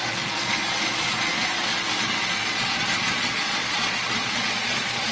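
RB5X robot's electric drive motors and gearing running steadily as it rolls forward in roaming mode, a constant mechanical hum with hiss.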